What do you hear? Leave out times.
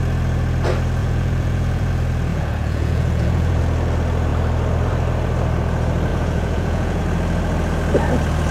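Compact farm tractor engine running steadily.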